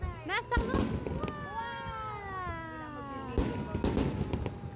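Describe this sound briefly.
Aerial fireworks going off.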